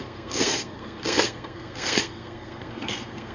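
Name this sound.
eating noodles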